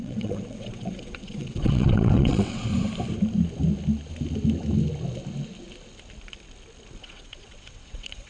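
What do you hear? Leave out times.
Underwater bubble noise heard through a camera housing.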